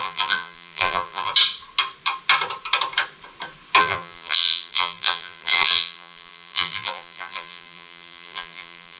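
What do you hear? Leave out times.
Ratcheting wrench clicking in short runs of quick clicks with pauses between them, as the sway bar link's nut is loosened.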